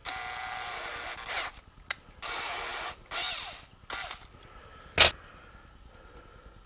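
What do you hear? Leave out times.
Cordless drill boring small holes in a metal part, running in short bursts.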